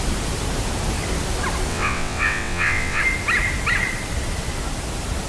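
An eaglet calling: a run of about six short whistled calls, each dropping in pitch, about one and a half seconds in, under a loud steady rushing noise.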